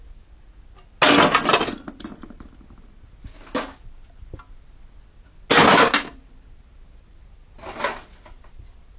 Sound effects > Objects / House appliances
empty soda cans dropped in a plastic bucked
Many empty soda cans dropped into a plastic bucket. Recorded with Zoom H2.
dropped, empty